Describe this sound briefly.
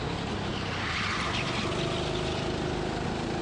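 Rental go-kart running at speed, heard from on board, its motor note rising and falling through the laps. Tyres squeal briefly in the corners several times.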